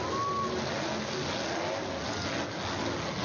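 Engines of several demolition derby cars running together in a loud, steady din, with some revving.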